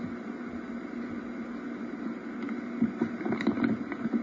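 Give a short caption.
Steady hiss and hum of old camcorder videotape audio.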